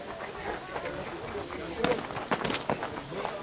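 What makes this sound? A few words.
boxing punches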